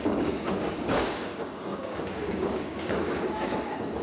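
A few sharp thuds and slaps of wrestlers striking each other and landing on the padded ring canvas, the loudest about a second in, over a steady background of hall noise.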